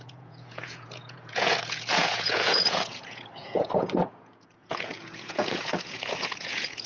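Clear plastic bags of small hardware crinkling and rustling as they are handled and pulled out of a plastic bucket, in two main spells of crackly noise.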